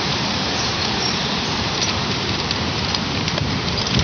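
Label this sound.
hiss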